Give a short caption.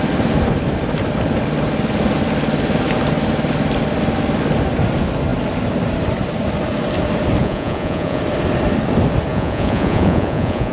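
Sailboat's inboard engine running steadily under way, with wind buffeting the microphone and water washing along the hull.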